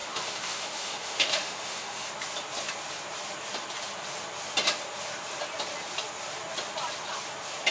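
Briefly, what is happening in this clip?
Stir-frying in a wok over a high gas flame: a steady sizzle and burner hiss.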